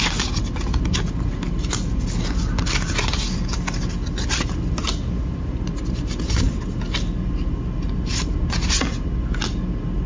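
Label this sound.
trading cards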